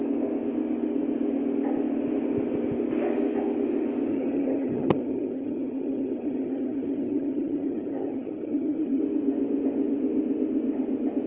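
Lionel Legacy Amtrak F40PH model train running on O-gauge track, a steady rumble with a fast flutter. A single sharp click about four and a half seconds in.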